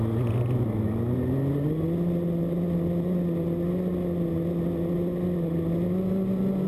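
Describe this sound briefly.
Blade 350 QX quadcopter's brushless motors and propellers, heard from a camera mounted on the quad, running with a steady whine.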